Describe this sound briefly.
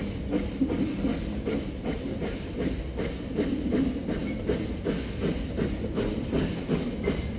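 Narrow-gauge 2-6-2T steam locomotive working a train across a timber trestle: rhythmic exhaust chuffs with steam hiss over the rumble and clatter of the wheels and wagons.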